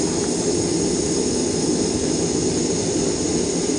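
Small gas cartridge burner's flame burning with a faint, steady rush.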